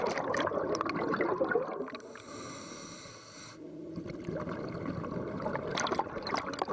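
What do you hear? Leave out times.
Scuba diver breathing through a regulator underwater.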